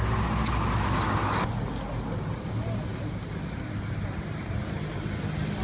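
Low steady rumble of a moving vehicle, with a steady high-pitched insect buzz setting in about two seconds in. A sharp click near the end.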